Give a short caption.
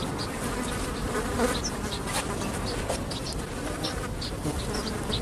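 Flies buzzing steadily, the drone wavering in pitch, with many short ticks and clicks scattered through it.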